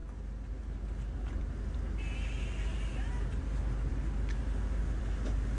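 A steady low mechanical rumble, like a running motor, slowly growing louder, with a few faint clicks over it.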